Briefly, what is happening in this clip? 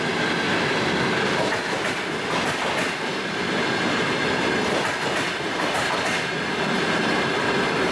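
Double-deck passenger coaches rolling past as the train departs, their wheels clicking over the rail joints.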